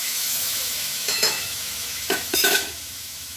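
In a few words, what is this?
frying pan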